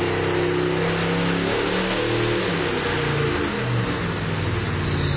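Engine running on a dynamometer, its pitch stepping up and down as the engine speed changes.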